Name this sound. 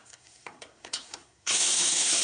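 impact wrench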